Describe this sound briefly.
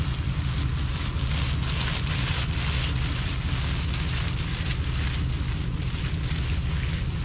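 Spray from a slow-moving frost-protection irrigation sprinkler falling onto strawberry plants.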